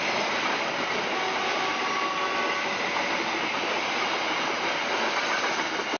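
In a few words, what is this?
train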